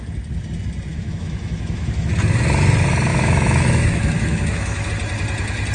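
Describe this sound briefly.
A side-by-side UTV engine running steadily at idle.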